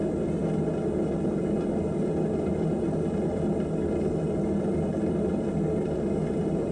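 Propane-butane gas burner of a small homemade forge running at full flame: a steady, unbroken rushing noise with no change in pitch or level.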